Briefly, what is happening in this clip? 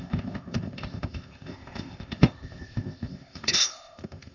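A hand screwdriver turns screws into the sheet-steel chassis of a stereo CD/cassette player, with scraping and many small clicks and knocks as metal parts are handled.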